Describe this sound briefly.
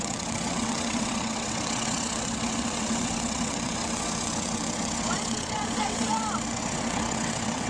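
Twin-turbine MD Explorer air ambulance helicopter running at take-off power and lifting off.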